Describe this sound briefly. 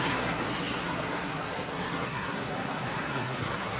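Steady engine drone with a low hum, unchanging in level, over outdoor background noise.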